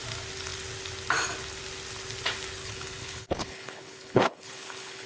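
Salted-egg-yolk sauce with onion and chili sizzling gently in a nonstick frying pan, over a steady hum. Two sharp clicks come past the middle, and the second is the loudest.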